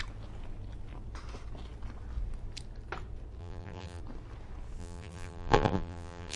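Close-miked chewing and wet mouth clicks while eating, with an edamame pod pulled between the teeth to squeeze out the beans. A louder sharp double click comes near the end.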